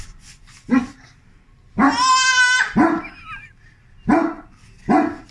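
A dog barking in short separate barks, about four in all, with one long high-pitched cry held for about a second, a little after one and a half seconds in.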